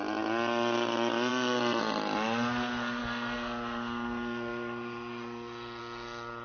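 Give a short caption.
DLE-35 single-cylinder two-stroke gas engine of an RC model airplane running at speed in flight, its propeller buzzing.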